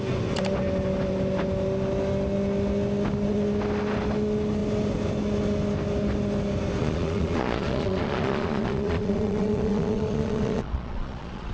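Sport motorcycle engine cruising steadily in fifth gear at highway speed, a constant engine drone at nearly level pitch over the rush of wind and road noise. About a second before the end the engine sound stops abruptly.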